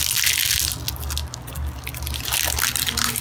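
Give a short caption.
Cellophane candy packets crinkling and hollow plastic toy-egg capsules clicking as they are handled and pulled open.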